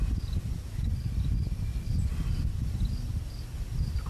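Wind buffeting the microphone in uneven gusts. Behind it, insects chirp faintly and steadily, a short high chirp about twice a second.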